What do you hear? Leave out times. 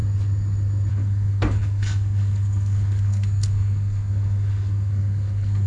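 A steady low hum runs throughout.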